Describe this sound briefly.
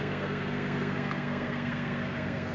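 Diesel engines of small construction machines running under load.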